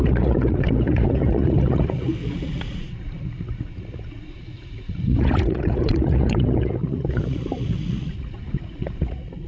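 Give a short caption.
Scuba diver breathing through a regulator underwater.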